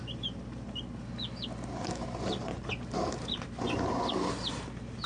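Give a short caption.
Two-week-old pullet chicks peeping, many short, high chirps that slide down in pitch, while they peck feed from a hand.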